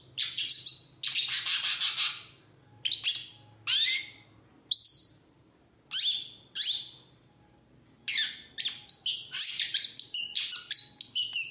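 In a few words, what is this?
shrike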